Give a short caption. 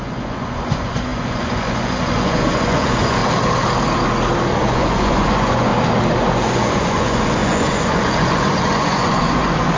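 A CrossCountry Class 170 Turbostar diesel multiple unit running along the platform past the listener.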